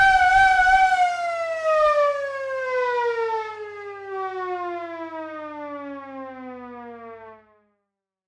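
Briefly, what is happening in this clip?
Hand-cranked all-metal portable siren wailing with a wavering tone. Its pitch falls, climbs back up as it is cranked again.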